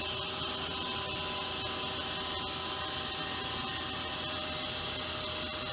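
A powered-up Mazak Quick Turn Nexus CNC lathe running steadily: an even machine hiss with several steady whining tones over it.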